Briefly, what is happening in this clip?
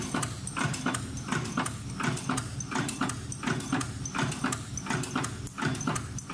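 Automatic steel buckle making machine running, its tooling cutting and bending steel strip into strapping buckles with a steady, rapid rhythm of metallic clacks.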